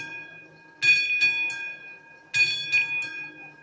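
Classic mechanical warning bell of an AŽD 71 level-crossing signal ringing while the crossing is active. It strikes in short clusters about every one and a half seconds, each cluster ringing on and dying away.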